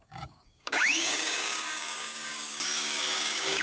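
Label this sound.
circular saw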